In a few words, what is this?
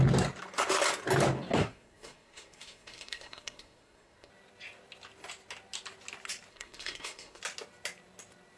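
frying pan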